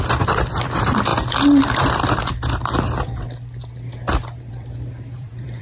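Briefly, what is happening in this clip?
Paper fry wrapper crinkling as fries are picked out of it, with crunching and chewing close to the microphone.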